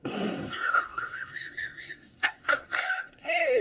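A woman laughing: a breathy burst, then high-pitched, wavering giggles in short bouts, ending on a long note that falls in pitch.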